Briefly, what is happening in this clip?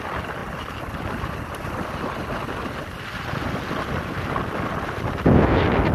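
Wind rushing over the microphone with the steady road noise of a moving vehicle.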